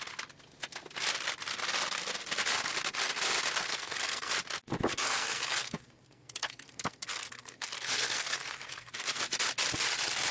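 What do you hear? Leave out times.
Plastic sheeting and paper crinkling and rustling as they are folded and wrapped by hand.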